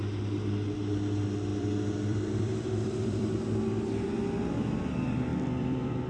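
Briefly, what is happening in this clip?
Outboard motor running steadily.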